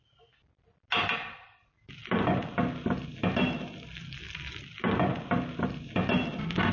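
Butter sizzling as it melts in a hot non-stick grill pan, starting suddenly about a second in. A spoon scrapes and taps against the pan about once a second as the butter is spread.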